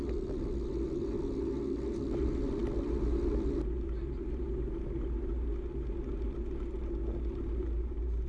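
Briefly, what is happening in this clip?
Wind rushing over the microphone of a bicycle-mounted camera, with tyres rumbling on the road, a steady loud roar while riding.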